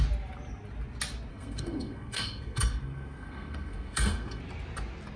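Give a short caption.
A string of sharp, short metal clicks and taps as a piston and its gudgeon pin are handled and fitted onto the connecting rod of a Honda Dio two-stroke scooter engine.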